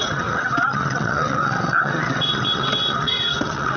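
Busy fish market din at a steady level: many voices talking and the engines of passing vehicles.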